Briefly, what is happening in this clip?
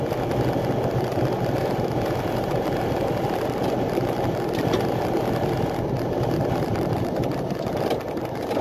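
Loaded truck's diesel engine heard from inside the cab, running steadily at low road speed.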